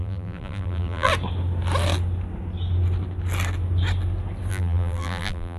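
Short, scratchy scrapes and crunches of fingers digging and working in coarse potting substrate around a palm offshoot and its thin plastic box, about a dozen at irregular intervals. Under them runs a steady low hum.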